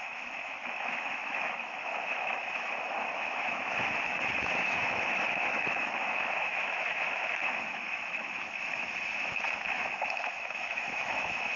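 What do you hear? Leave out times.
Skis sliding and scraping over packed snow on a downhill run, picked up close by an action camera strapped to the ski boot.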